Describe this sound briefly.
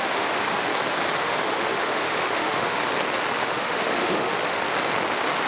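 Heavy rain in a steady downpour, beating on the fabric of a pop-up canopy overhead.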